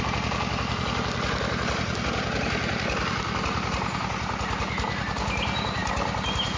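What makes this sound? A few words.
small motor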